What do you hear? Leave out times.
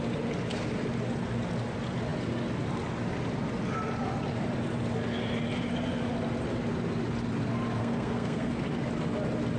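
Steady trickle and splash of a stone wall fountain, with faint voices of other people and a low steady hum underneath.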